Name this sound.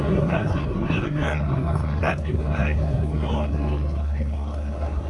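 car engine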